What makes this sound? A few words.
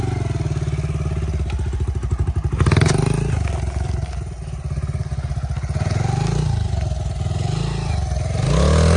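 dirt bike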